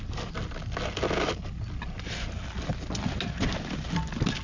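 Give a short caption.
Scattered clicks and knocks of a hand tool on rock, with loose clay and gravel crumbling and trickling, from hand-digging out a quartz crystal pocket.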